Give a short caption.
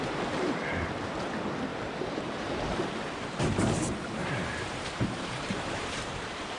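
Rushing whitewater of a brook's class II rapids churning around an open canoe, a steady loud roar of water, with a few dull thumps spread through it.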